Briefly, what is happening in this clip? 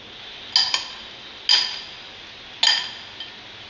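Two metal spoons clinking against a glass mixing bowl while tossing a chopped salad.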